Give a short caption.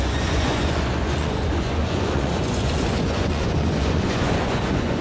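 Freight train of autorack cars rolling past close by: a steady, loud rumble of steel wheels on the rails, with occasional sharp clacks.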